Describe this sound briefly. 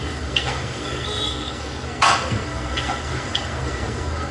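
Kitchen utensils knocking against a hard counter.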